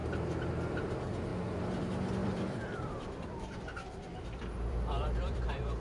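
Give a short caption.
A truck engine heard from inside the cab while driving slowly, its low note changing several times as the truck shifts and pulls away again.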